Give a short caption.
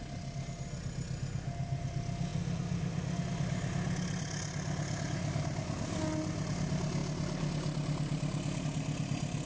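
Prameks diesel multiple unit passing at close range, its engine rumble and wheels running on the rails.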